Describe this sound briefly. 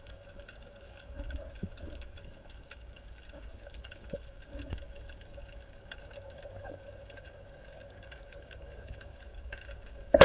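Underwater sound picked up by a diver's camera: a low rumble with a faint steady hum and scattered sharp clicks.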